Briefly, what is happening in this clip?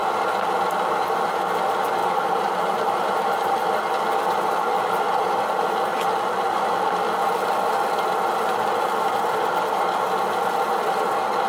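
A steady machine drone, like a motor or fan running, unchanging in pitch and level.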